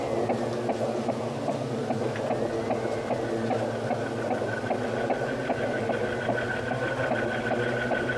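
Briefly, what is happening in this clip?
Ceiling fan running.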